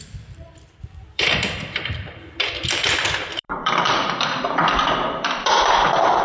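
Many marbles clattering and rolling along a wooden marble-run track, a dense rattle of small clicks and knocks that starts about one and a half seconds in and grows louder near the end.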